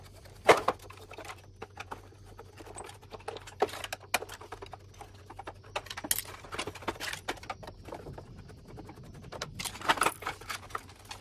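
Irregular clicks, taps and knocks of a screwdriver and hands working on the plastic casing and parts of a split air-conditioner indoor unit, the loudest knock about half a second in and a small cluster near the end.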